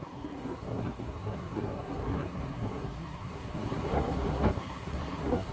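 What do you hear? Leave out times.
Small single-cylinder Cub step-through motorbike running along the road.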